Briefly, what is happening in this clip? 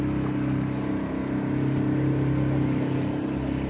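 Small tour boat's motor running steadily at cruising speed, a constant hum with water rushing along the hull.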